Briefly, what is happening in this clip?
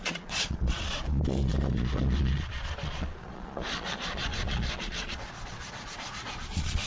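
Fine 220-grit sanding sponge rubbed by hand over the painted edges of a bed's headboard and footboard in repeated back-and-forth strokes.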